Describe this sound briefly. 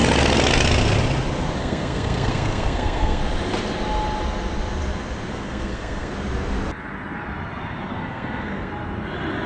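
A narrow-gauge electric train passing close, its noise swelling to a peak and fading away.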